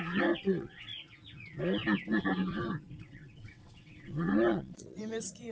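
A woman's voice making wordless vocal sounds in three short bursts, the pitch bending up and down, followed by a brief rapid raspy rattle near the end.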